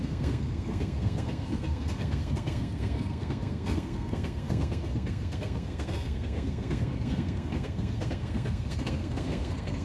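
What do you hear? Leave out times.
An empty rake of freight wagons being shunted rolls past close by, its wheels rumbling and clicking over the rail joints.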